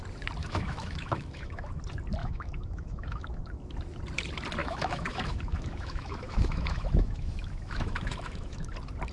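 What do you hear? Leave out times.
Kayak paddling.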